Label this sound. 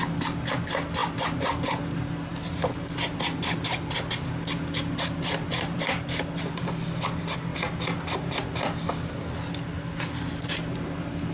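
ink pad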